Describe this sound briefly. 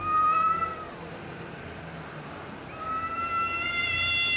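Cat yowling in a territorial standoff: two long drawn-out yowls.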